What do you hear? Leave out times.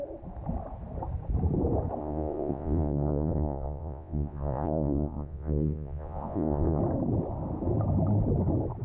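Muffled underwater rumbling and gurgling of sea water surging over rocky shallows, picked up through a GoPro's waterproof housing. It is deep and dull and swells and ebbs unevenly.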